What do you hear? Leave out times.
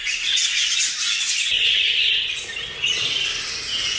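A large flock of budgerigars chattering, many birds chirping at once in a dense, continuous twitter.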